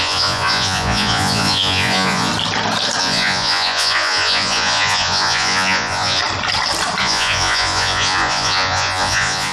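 Gram-flour-battered, bone-in chicken pakoda pieces deep-frying in oil, the oil sizzling steadily with many small crackles.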